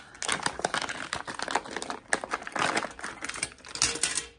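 Paper pouch crinkling and rustling as it is pulled open and its contents are handled, a rapid run of crackles and clicks.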